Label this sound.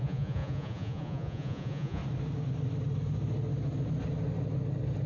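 car engine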